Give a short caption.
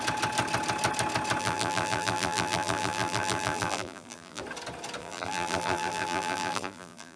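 Electric sewing machine top-stitching through layered cotton fabric: a fast, even rattle of needle strokes over the motor's whine.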